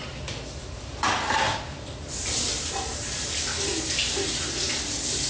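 A bathroom sink tap is turned on about two seconds in and water runs steadily into the basin. It follows a short knock a second or so earlier.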